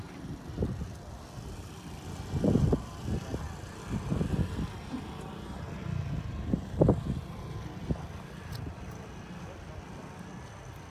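Wind buffeting the microphone: a steady low rumble with stronger gusts about two and a half, four and a half and six and a half seconds in.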